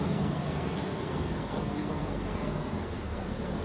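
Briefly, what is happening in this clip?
City transit bus engine and road noise heard on board.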